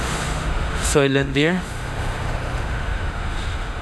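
Motorcycle riding at speed: a steady low wind rumble on the microphone with the engine underneath. A short voice is heard a little over a second in.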